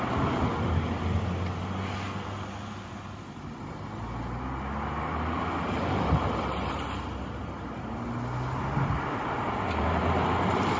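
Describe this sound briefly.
Road traffic: cars passing close by one after another. Several can be heard accelerating away, their engine pitch climbing and dropping back at each gear change.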